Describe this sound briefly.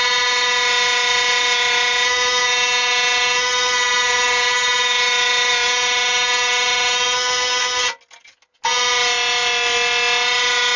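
Electric scroll saw running with a steady whine while its blade cuts a wooden board.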